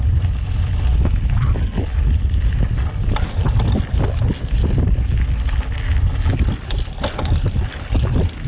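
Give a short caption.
Mountain bike riding fast down a dirt forest trail: wind buffets the microphone in a steady heavy rumble, and the bike rattles and knocks many times as it runs over bumps and roots.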